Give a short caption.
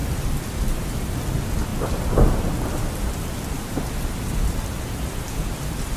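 Thunderstorm: steady rain with rolling thunder.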